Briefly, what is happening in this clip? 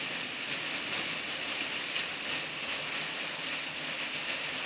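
Water from a cascade wall and a row of foam-jet fountain nozzles splashing continuously: a steady, even rushing hiss.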